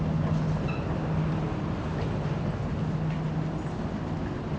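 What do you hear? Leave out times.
Steady low hum and noise of a stopped MRT train and its underground platform, with passengers' footsteps as they walk off the train.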